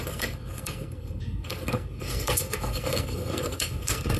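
Clear plastic blister packaging being handled and pried apart by hand: scattered light clicks and crinkles, with a few sharper snaps.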